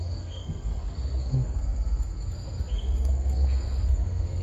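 Crickets chirping in a steady, pulsing trill, with a few short higher chirps and a low rumble underneath.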